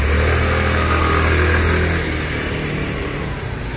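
A motor vehicle's engine passing close by on a city street: a low, steady drone that is loudest for about two seconds and then fades into the traffic noise.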